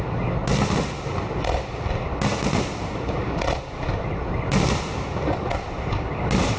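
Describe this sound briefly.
Fireworks display.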